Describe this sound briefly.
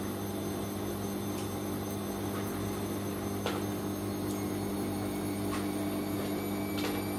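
Bosch front-loading washing machine running on a 40 °C cotton wash, a steady hum with a thin high whine and a few faint clicks.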